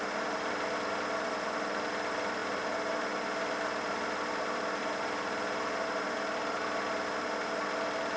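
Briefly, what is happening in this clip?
Bosch Logixx WAS32461GB washing machine in its 1200 rpm final spin: the motor and drum run with a steady hum and whine that holds the same pitch and level throughout.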